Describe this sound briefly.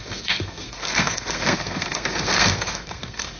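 27-day-old Entlebucher puppies whimpering and squeaking in short high, sliding cries.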